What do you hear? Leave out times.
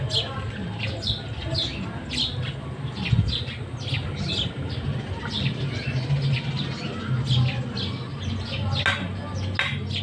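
Small birds chirping.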